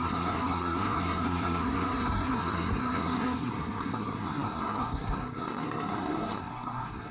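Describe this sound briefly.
Go-kart engine running at speed, its note climbing slowly in pitch as the kart accelerates.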